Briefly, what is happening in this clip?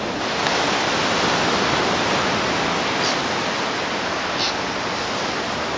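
Ocean surf washing onto a beach, a steady rush that grows and eases.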